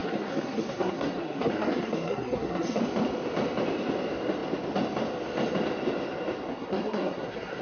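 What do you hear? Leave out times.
A Japanese level-crossing warning bell rings in a steady repeating pattern.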